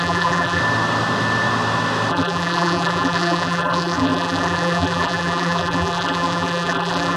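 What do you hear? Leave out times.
Tormach 770MX CNC mill's spindle running with an end mill roughing an aluminum workpiece on a rotary fourth axis, flood coolant spraying over it. A steady high whine sits over a constant hiss and low hum.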